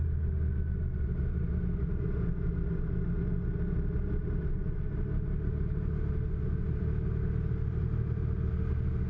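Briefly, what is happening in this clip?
Motorcycle engine running steadily under way at a cruising speed, its low note shifting slightly now and then.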